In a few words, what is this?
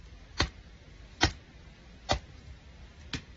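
makeup brush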